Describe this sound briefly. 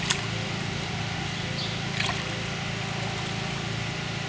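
Shallow water in an inflatable paddling pool sloshing and lightly splashing as a toddler moves through it, with a few small sharp ticks and a steady low hum underneath.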